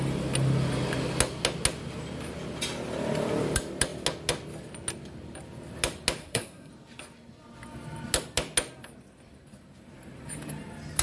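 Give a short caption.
Quick clusters of sharp metal clicks and knocks as a socket is worked on a chain-drive engine's sprocket shaft.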